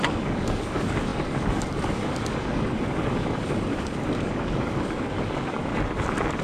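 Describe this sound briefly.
Wind buffeting the microphone on a moving fat-tire e-bike, over the steady noise of studded fat tires rolling on packed snow, with scattered small clicks and crunches.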